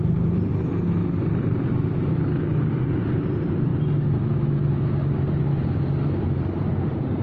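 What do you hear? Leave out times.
Honda RS150's single-cylinder engine idling steadily.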